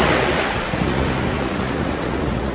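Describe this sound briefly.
Thunder from a close lightning strike.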